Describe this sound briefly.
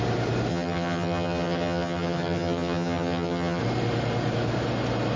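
Fishing trawler's diesel engine and machinery running steadily while the boat tows its bottom trawl, a constant loud low hum under a wide noisy hiss.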